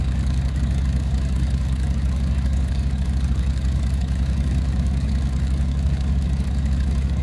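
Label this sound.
aircraft engine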